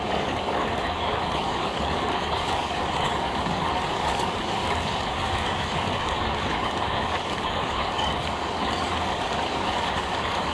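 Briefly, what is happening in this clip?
Dhauli Express passenger coach running along the track, heard from aboard the moving train: a steady, continuous noise of wheels on the rails.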